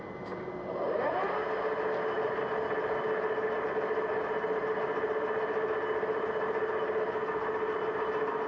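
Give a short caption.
Metal lathe running with a steady hum.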